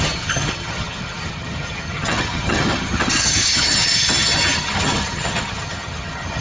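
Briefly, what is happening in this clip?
Freight train of covered hopper cars rolling steadily past at close range, wheels clattering over the rail joints.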